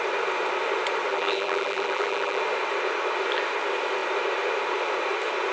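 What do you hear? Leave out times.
Steady whirring hum of a running Z Potter induction heating plate, its cooling fan running with faint steady tones in it. A few faint clicks come from a small metal makeup pan being handled.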